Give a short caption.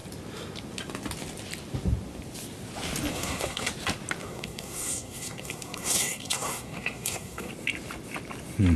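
Close-miked eating: crisp bites and chewing of breaded, deep-fried cheese tonkatsu, many crunches in a row.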